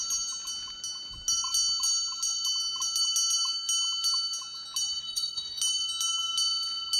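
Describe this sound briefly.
Cowbell on a grazing cow's collar clanking in a quick, irregular run of strikes, its ringing tones carrying on between strokes.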